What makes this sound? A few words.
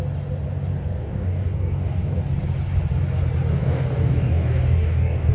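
vehicle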